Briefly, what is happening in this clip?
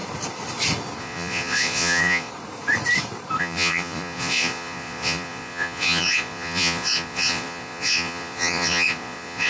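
Rose-ringed parakeet whistling: short rising and falling whistles.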